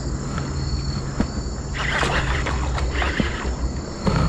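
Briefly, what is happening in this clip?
Crickets chirping faintly over a low steady outdoor rumble.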